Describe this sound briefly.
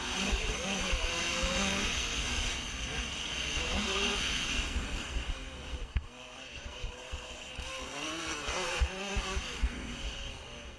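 Motocross bike engine heard from the onboard camera, revving up and dropping back again and again as the rider accelerates, shifts and rolls off around the dirt track, over a low rough rumble.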